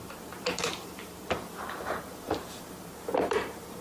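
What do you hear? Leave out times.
Hand tools working on metal: a socket wrench and extension clicking and knocking while bolts are undone under a jet boat's pump. Scattered taps.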